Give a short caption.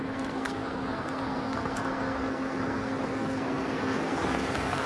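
A vehicle approaching on the road.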